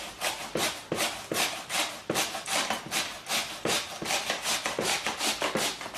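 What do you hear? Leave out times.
A vegetable held in a plastic hand guard pushed rapidly back and forth across a plastic mandoline slicer's blade, a scrape with each stroke.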